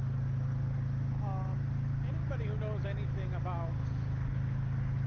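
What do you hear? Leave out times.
Harley-Davidson touring motorcycle running steadily at highway speed.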